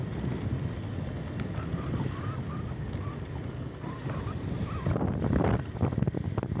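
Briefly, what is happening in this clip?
Wind buffeting the microphone of a moving motorcycle, with the motorcycle's engine running underneath.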